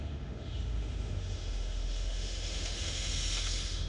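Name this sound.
bong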